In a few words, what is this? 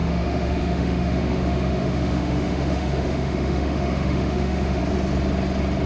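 bus engine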